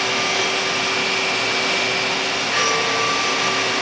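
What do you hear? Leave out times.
Miyano ANX-42SYY CNC lathe machining a brass bar: a steady mechanical whine of spinning spindle and milling tool cutting metal, with several held tones that shift as the cut changes.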